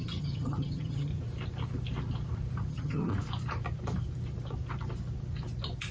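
Two people chewing mouthfuls of curry goat, with faint mouth noises and small clicks of plastic forks, over a low steady hum. A short voiced "mm" about three seconds in.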